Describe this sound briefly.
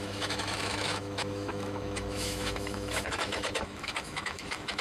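Thick leather being cut with a blade over a plastic cutting board.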